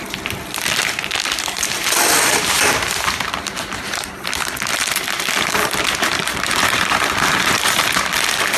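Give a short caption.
Cooking at a stainless steel pot: boiling water bubbling and hissing, dry spaghetti clattering against the pot as it goes in, and clinks of a metal slotted spoon against the pot while the pasta is stirred.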